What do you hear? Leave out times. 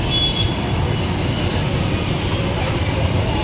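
Steady low rumble of street traffic.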